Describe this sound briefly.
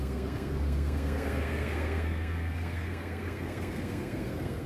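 Heavy diesel tractor unit pulling a flatbed semi-trailer away: a steady low engine rumble with road noise, growing a little fainter as it moves off.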